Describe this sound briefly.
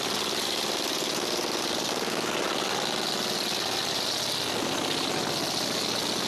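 A seven-cylinder Jacobs R-755 air-cooled radial aircraft engine in a 1939 Plymouth PT-81 pickup runs hard and steady during a burnout, with the rear tyres squealing as they spin and smoke.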